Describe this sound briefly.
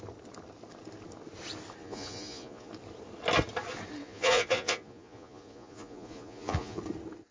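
A pot of water bubbling at the boil over a wood fire, with a few sharp metal clanks of a utensil and the lid against the pot.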